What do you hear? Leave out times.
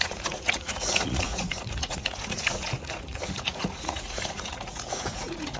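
German Shorthaired Pointer puppies suckling at their mother's teats: a quick, uneven run of small wet sucking and smacking clicks.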